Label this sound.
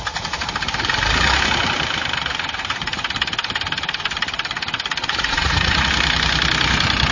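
tractor engine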